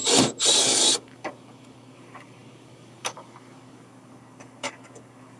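Cordless drill-driver running in two short bursts with a thin high whine, backing out the screw that holds a gas furnace's flame sensor. A few faint clicks and taps follow.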